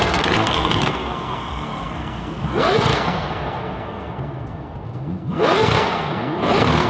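A performance car's engine being revved in short sharp blips, the pitch sweeping quickly up each time: five blips, roughly three seconds apart at first, then closer together near the end. Sharp crackles and pops ride on the first rev.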